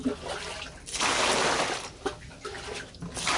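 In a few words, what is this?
water pouring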